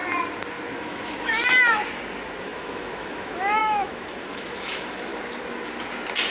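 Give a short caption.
Tabby cat screaming while fetching a toy mouse.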